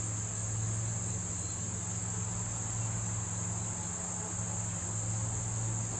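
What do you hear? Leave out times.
Steady high-pitched chorus of crickets trilling without a break, over a steady low hum.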